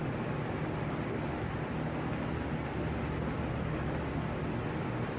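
Steady room noise: an even hiss with a low, constant hum underneath and no distinct events.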